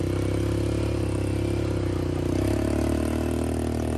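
Quad bike (ATV) engine running close up at a steady idle, its note shifting up slightly about halfway through.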